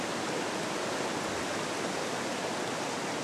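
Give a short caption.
Rushing river water.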